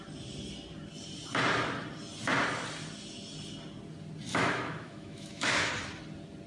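Four sharp knife chops on a cutting board set on a stainless steel worktable, irregularly spaced, each dying away quickly.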